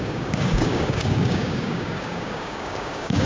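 Aikido practice on gym mats: a few light knocks of feet and bodies on the mats, then a louder thump near the end as the partners close for a throw.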